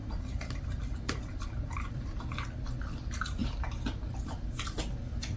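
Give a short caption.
Jindo dog chewing dry chicken breast jerky: irregular small crunching clicks.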